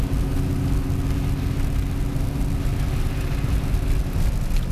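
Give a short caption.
Car engine and road noise heard from inside the cabin while driving, a steady low rumble.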